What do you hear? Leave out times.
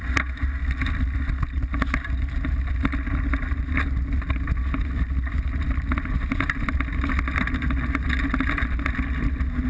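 Liteville 301 mountain bike descending a rough singletrail, heard through a camera mounted on the bike. There is a steady, loud low rumble of tyres and wind, and constant rattling and clattering from the bike over the rough ground.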